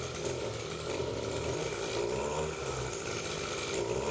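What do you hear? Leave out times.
Brush cutter's small engine pull-started with a few tugs on the recoil starter.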